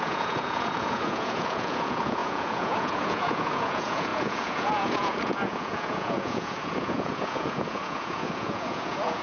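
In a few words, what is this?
street traffic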